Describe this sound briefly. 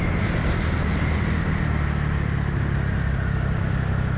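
Motor scooter's small engine running steadily under way, with a constant rush of wind and road noise.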